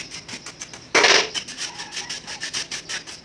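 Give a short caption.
Trowel scraping and rubbing across a sand-cement mortar bed as it is spread and levelled for floor tiles.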